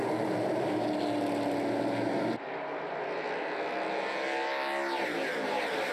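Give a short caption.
A pack of NASCAR Pinty's Series V8 stock cars at full throttle on the opening lap, engines running hard together.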